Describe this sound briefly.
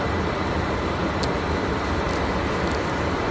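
Steady low rumble of a car driving over a snow-covered street, heard from inside the cabin, with a few faint ticks now and then.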